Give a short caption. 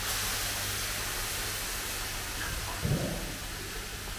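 Brittle dried dough sheets snapping and crackling as they are broken up by hand, a string of sharp separate cracks over a low hum.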